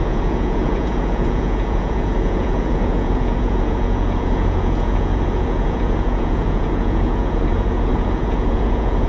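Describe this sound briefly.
Semi truck's diesel engine running at a steady low idle while the tractor-trailer backs slowly, heard from inside the cab.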